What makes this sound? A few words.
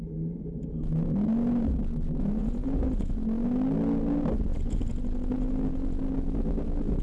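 car engine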